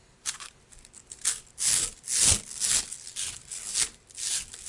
Plastic slinky bounced in hand back and forth in an audio-technica mic
fx, bugs, transition, flapping, wings